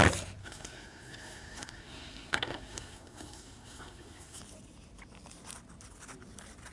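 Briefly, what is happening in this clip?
A clear plastic packaging tube opened by hand.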